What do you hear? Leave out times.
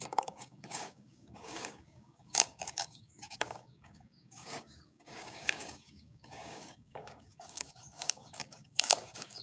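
Corrugated cardboard being handled by fingers.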